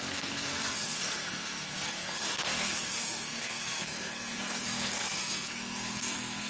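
Leafy plants rustling and crackling as they are pulled up by hand from the soil, with small sharp snaps here and there.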